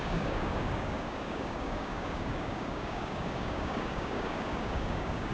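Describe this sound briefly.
Sea surf washing onto the beach, with wind on the microphone: a steady, even wash of noise.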